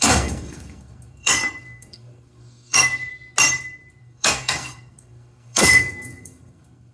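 A baseball bat striking a spinning ceiling fan six times, each hit a sharp knock, several of them followed by a short clear ring.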